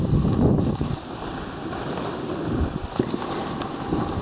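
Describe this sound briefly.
Wind rushing and buffeting over the camera microphone while snowboarding downhill, mixed with the hiss of the board sliding and scraping across snow. The rush swells and eases unevenly as the rider turns.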